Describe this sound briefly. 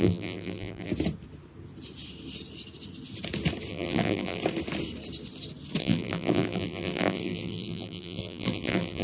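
Hands crushing dry, crunchy reformed powder blocks, crumbling them to dust in an irregular run of crackles and crunches.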